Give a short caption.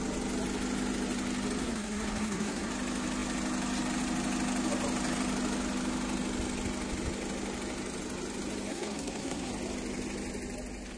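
Honda City engine idling steadily during engine decarbonisation, with the carbon-cleaning hose fed into its air intake.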